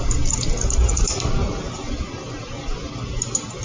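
Computer keyboard typing: a quick run of key clicks in the first second and a half, then a few more faint clicks near the end.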